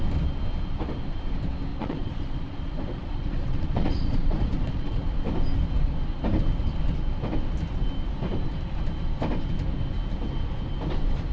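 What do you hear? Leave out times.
Running sound of a JR East 701 series electric train heard from inside the carriage: a steady low rumble with the wheels clicking over rail joints.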